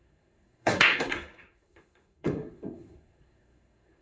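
A 9-ball break shot on a pool table: the cue strikes the cue ball, which hits the rack about a second in with a loud clatter of balls knocking together. A second, quieter run of clicks follows about a second and a half later as the spreading balls collide again.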